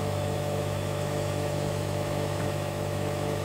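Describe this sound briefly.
A small stepper motor, salvaged from an old scanner, driving a model railway turntable round.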